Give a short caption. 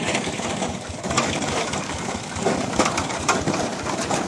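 Small engine driving a grinder that crunches up cassava, running steadily with continuous grinding.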